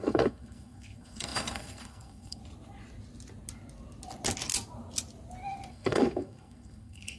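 Self-adjusting wire stripper clicking and snapping shut as it cuts and strips the insulation off a red wire of the radiator fan wiring: a handful of sharp clicks, the loudest about two-thirds of the way through.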